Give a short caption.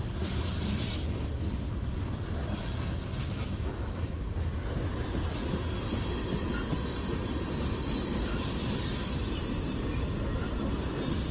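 Freight cars of a manifest train, tank cars and open hoppers, rolling past close by: a steady, loud rumble and clatter of steel wheels on rail.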